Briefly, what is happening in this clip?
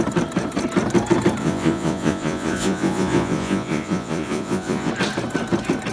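Computerized embroidery machine stitching at speed.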